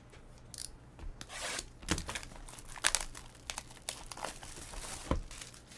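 Clear plastic shrink-wrap being torn and peeled off a cardboard trading-card box, crinkling and crackling irregularly from about half a second in until near the end.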